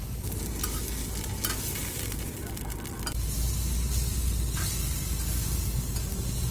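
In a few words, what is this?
frying meat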